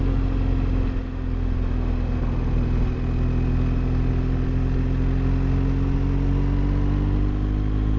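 BMW GS motorcycle engine running at a steady cruise while being ridden. Its note sags gently and then climbs a little near the end.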